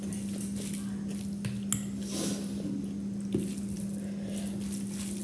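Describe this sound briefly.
Eating sounds: a steel spoon clinking now and then against a bowl and plate, with chewing.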